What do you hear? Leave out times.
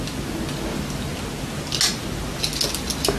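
Cardboard smartphone boxes being handled and set down on a desk mat: a few soft knocks and light clicks.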